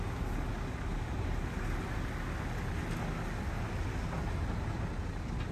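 Heavy earthmoving machinery's diesel engine running steadily: a continuous low rumble with hiss above it.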